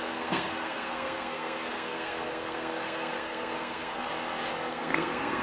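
A steady hum runs throughout, with a few light taps and a short rustle about four and a half seconds in from carpet being worked by hand.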